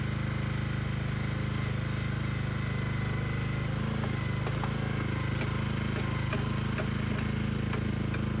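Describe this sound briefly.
Small gasoline engine of a Central Machinery towable backhoe running steadily while its hydraulics work the digging arm.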